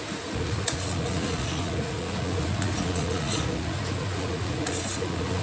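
A metal spoon stirring sliced onions and green chillies in a stainless steel pot, with a few light knocks and scrapes of the spoon against the pot, over a steady low hum.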